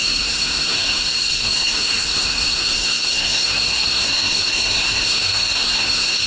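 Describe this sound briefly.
JASDF F-15J's twin Pratt & Whitney F100 turbofan engines running with a steady high-pitched whine over a rushing roar.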